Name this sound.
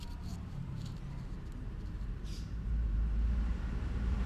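rumble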